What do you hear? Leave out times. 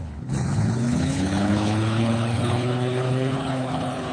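Demolition-derby minivan engines running and revving hard, pitch climbing and dropping again several times as the vans drive and shove in the mud.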